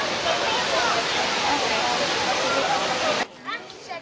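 Waterfall cascades rushing steadily under the voices of a large crowd of bathers. About three and a half seconds in it cuts off abruptly to a much quieter outdoor scene with a few voices.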